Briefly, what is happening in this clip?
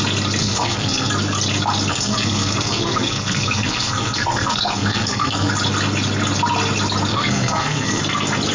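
Aquarium water bubbling and trickling.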